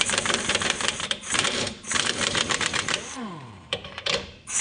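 Pneumatic impact wrench hammering on the lower bolt of a car's rear shock absorber, undoing it. It runs in a fast rattle for about three seconds, winds down with a falling whine, then starts rattling again shortly before the end.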